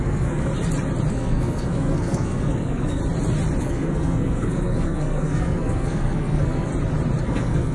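Steady rushing of water in a bathtub, with a low rumble, cutting off suddenly near the end.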